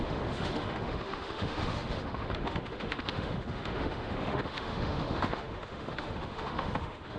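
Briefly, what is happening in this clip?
Mountain bike riding fast down a rough trail of stones and dead leaves: a dense, continuous rattle of tyres and bike knocking over rocks, with wind buffeting the camera's microphone.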